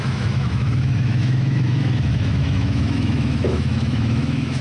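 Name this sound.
vehicle engine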